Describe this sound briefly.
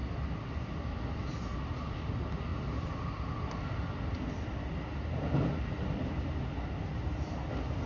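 Running noise inside a JR Central 313 series electric train: a steady low rumble of wheels on rail.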